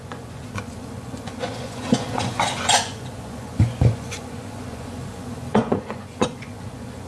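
A cooking pan and kitchen utensils being handled: scattered clinks and knocks, with two dull thumps about four seconds in and a sharp clink near six seconds.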